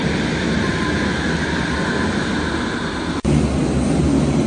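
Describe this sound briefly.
Berlin U-Bahn train running in an underground station.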